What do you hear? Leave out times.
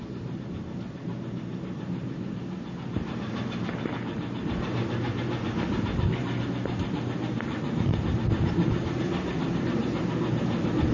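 Ship's engine running with a steady low hum under wind and sea noise, slowly growing louder.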